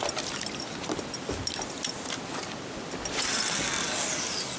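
Light metallic clicks and rattles as a fishing rod, baitcasting reel and bucktail spinner are handled. About three seconds in comes a high hiss lasting about a second and a half as line runs off the reel, with a faint tone falling in pitch as the spool slows.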